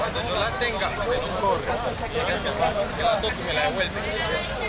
Cl., Medellín, Antioquia, Colombia - Cancha de fútbol Universidad de Medellín
Partido de fútbol (con momento de descanso en medio) en un día soleado, con poco público, sin que estén llenas las gradas.
Sonido tónico: Conversación, gritos, pasos corriendo.
Señal sonora: Pito del árbitro, gritos más duros al haber posibilidad de gol.
Tatiana Flórez Ríos - Tatiana Martínez Ospino - Vanessa Zapata Zapata